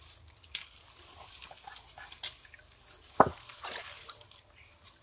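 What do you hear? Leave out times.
Small splashes and drips of shallow stream water as hands feel about among wet stones.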